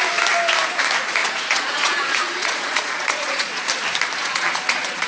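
Audience applauding, with sharp individual claps standing out; the applause fades a little toward the end.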